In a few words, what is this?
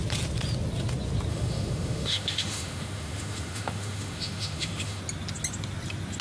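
pigeon wings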